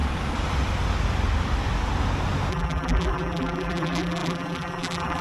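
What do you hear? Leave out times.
City traffic on wet roads in the rain.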